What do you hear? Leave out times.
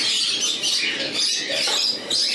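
A crowd of caged parrots squawking and screeching together in a continuous, shrill chorus of overlapping calls.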